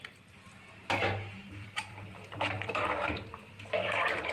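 A metal ladle clinks sharply against the side of a pressure cooker pot a few times and scrapes through a thin chickpea gravy as it is stirred.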